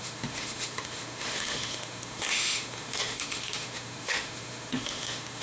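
Paper and cardstock being handled and pressed onto a card front: a few scattered light taps and short rustles.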